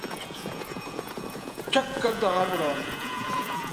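Horses galloping away with a cart: a rapid, dense clatter of hoofbeats, with a single sharp crack near the middle.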